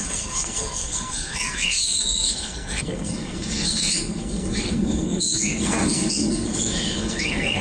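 Small birds chirping, short high chirps repeated every second or so, with a faint low hum underneath that grows from about three seconds in.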